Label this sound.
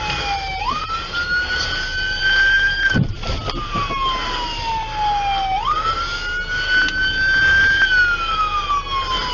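police siren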